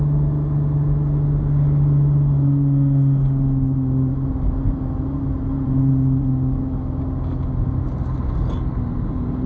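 Toyota 2GR-FE 3.5-litre V6 in a swapped mid-engine MR2, heard from inside the cabin while cruising: a steady engine drone at nearly constant revs over road noise.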